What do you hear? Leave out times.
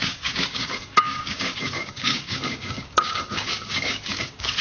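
Spices being ground by hand on a stone grinder, a continuous gritty scraping of stone on stone made up of many rapid back-and-forth strokes.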